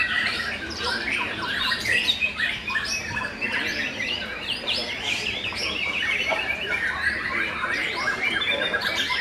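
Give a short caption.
Several young white-rumped shamas (murai batu) singing over one another: a dense, unbroken tangle of quick whistles, chirps and chattering phrases.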